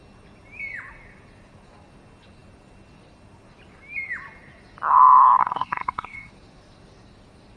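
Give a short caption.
A caged zebra dove calling.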